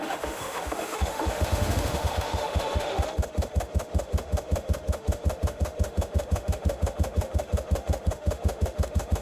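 Yamaha XV750 Virago V-twin just started and running on one cylinder, its other spark plug pulled for carburettor mixture adjustment. It runs faster at first, then about three seconds in drops to an idle of evenly spaced, pulsing beats.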